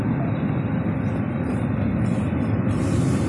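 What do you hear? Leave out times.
Steady cabin noise inside a Tesla Model 3 under way: an even rumble of tyre and road noise with the climate-control fan blowing on a high setting.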